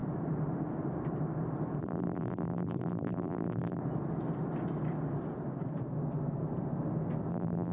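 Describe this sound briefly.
Steady cabin noise inside an Airbus A340-300 in descent: the even rush of airflow over the fuselage and the drone of its four CFM56 turbofan engines, with a low hum underneath and a few faint clicks.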